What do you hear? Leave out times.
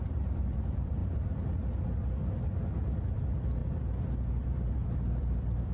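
Scania R580 truck's V8 diesel engine running under way, heard from inside the cab as a steady low drone mixed with road noise.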